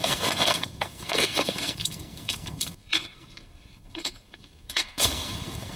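Small folding camp table being unpacked and set up: rustling as it is handled, then a handful of sharp metal clicks and clacks as the folding legs and roll-up slatted top snap into place.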